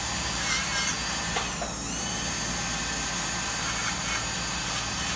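Dental straight handpiece whirring steadily as its bur works on the front teeth, with thin high tones over the noise; its pitch dips briefly and recovers about two seconds in.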